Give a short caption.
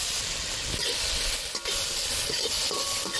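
Chopped capsicum, carrot and beans stir-frying in oil in a steel kadai. A steady sizzling hiss runs under frequent scrapes and clicks of a metal spatula against the pan.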